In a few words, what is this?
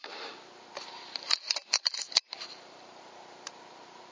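air rifle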